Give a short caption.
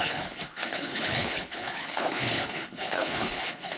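Hand-cranked apple peeler-corer-slicer turning: the blade scraping the peel off a fresh apple as the crank and screw shaft advance it, an uneven rough scraping with scattered small clicks.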